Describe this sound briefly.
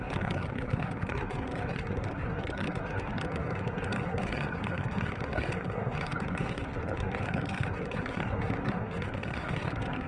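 Class 750 'brejlovec' diesel locomotive running steadily, heard from its cab: a continuous engine drone with several held tones over rail noise.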